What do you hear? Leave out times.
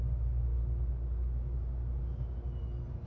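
Electric commuter train standing at a platform, heard from inside the car: a steady low hum from its equipment.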